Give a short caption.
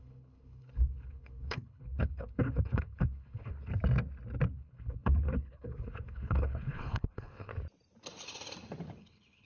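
Irregular knocks and thumps from handling on the deck of a bass fishing boat, over a low steady hum.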